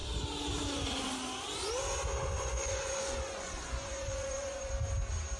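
FMS Hawk model jet's electric ducted fan whining in flight, with a sweeping whoosh as it passes close by. About one and a half seconds in, the fan's pitch rises sharply as it throttles up, then holds steady as the jet climbs away.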